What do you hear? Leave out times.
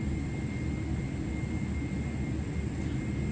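Boeing 777-300ER's GE90-115B turbofan running at idle as the aircraft taxis, heard from inside the cabin beside the engine: a steady low rumble with a thin high whine.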